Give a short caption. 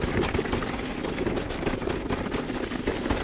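Mountain bike riding fast down a rough, stony singletrack: a steady rush of tyre and wind noise, peppered with many small knocks and rattles from the bike over the rocks.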